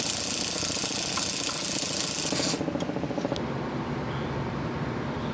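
Cordless Makita impact wrench hammering fast on a bolt for about three seconds, then stopping abruptly. A steady low rumble continues after it.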